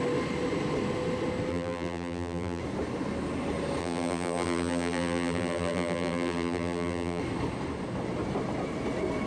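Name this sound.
train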